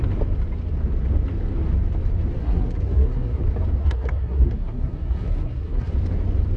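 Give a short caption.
Suzuki Jimny heard from inside the cabin while driving slowly along a muddy lane: a steady low engine and road drone.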